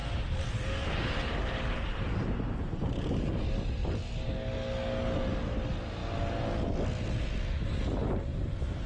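Wind buffeting a helmet-mounted microphone high in a tree, a constant low rumble. A faint steady engine hum comes and goes underneath.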